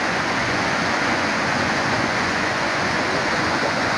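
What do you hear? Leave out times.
River water rushing over rocks in white-water rapids, a steady, unbroken rushing noise.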